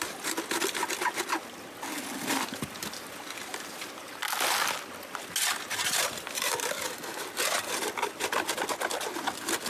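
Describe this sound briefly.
Shovel digging into wet creek gravel and dropping gravel and stones into a plastic gold pan: irregular crunching scrapes and rattles over the faint running of a creek.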